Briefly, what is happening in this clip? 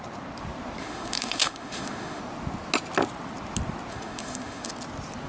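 The flat of a large knife blade is smacked down on garlic cloves on a wooden cutting board, crushing them. There are sharp knocks and crunches.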